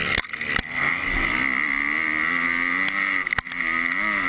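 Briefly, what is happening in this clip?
250-class motocross bike engine under race load, its revs rising and falling over and over as the rider accelerates, shifts and backs off over the track.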